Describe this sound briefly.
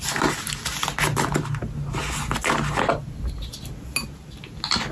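A carton of Silk soy eggnog being shaken and handled.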